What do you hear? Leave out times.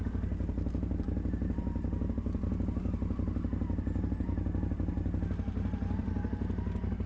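CFMoto ATV's V-twin engine running steadily at an even pitch.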